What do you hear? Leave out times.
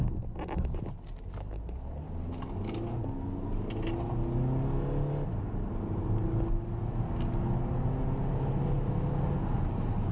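2012 Volkswagen Jetta's 2.0-litre four-cylinder turbodiesel heard from inside the cabin, accelerating at full throttle back up to about 40 mph.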